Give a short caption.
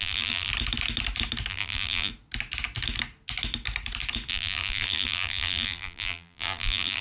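Typing at normal speed on a mechanical keyboard with Akko V3 Cream Pro Blue tactile switches in a gasket-mounted polycarbonate plate, giving a soft, thocky key sound.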